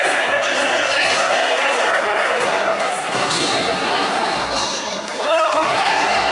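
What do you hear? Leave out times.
Basketball game in a large gym: a ball bouncing on the wooden court amid players' shouts, with a steady bed of hall noise.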